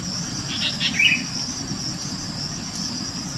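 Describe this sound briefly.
High, steady insect trilling, probably crickets.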